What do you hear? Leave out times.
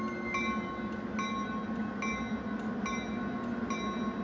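Coaster commuter train rolling into the station and slowing.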